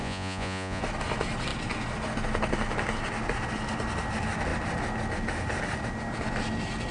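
Steady low hum with hiss, and a thin high-pitched whine held throughout: background room and recording noise.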